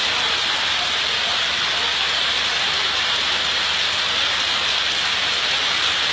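Heavy rain on a railway platform shed's roof, with water pouring through holes in the roof and splashing down: a steady, loud rush.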